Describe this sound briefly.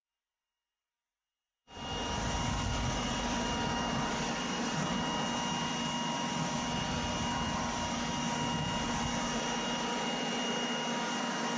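Milwaukee M18 Fuel battery-powered blower running at full speed: a steady rush of air with a high electric-motor whine.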